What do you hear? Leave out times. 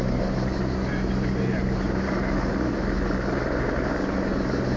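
Car engine running with a steady low hum and road and cabin noise, heard from inside the car.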